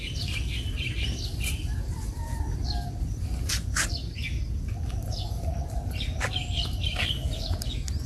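Small birds chirping on and off over the rustle of someone walking through dry brush, with a few sharp twig-like snaps.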